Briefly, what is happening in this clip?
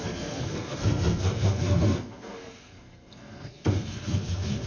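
Steady rubbing and scrubbing on the Weber Traveler grill during cleaning, in long back-and-forth passes.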